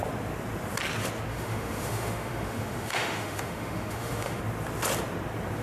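Karate uniform (gi) cloth snapping sharply three times, about two seconds apart, as strikes and blocks are thrown, over a steady low hum.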